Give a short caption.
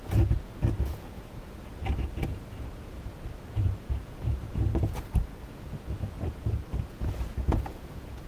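A ballpoint pen drawing on paper and being handled: irregular short scratches, rubs and soft knocks against the paper and table.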